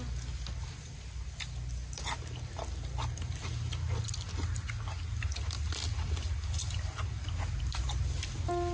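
A person eating: chewing, with scattered small clicks and crinkles as chopsticks and lettuce leaves are handled, over a steady low rumble.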